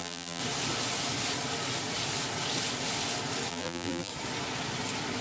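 Chicken pieces and green peppers sizzling in a hot iron wok as they are stir-fried and tossed with a metal ladle, with a few clicks of the ladle against the wok about four seconds in. The sizzle goes a little quieter after that.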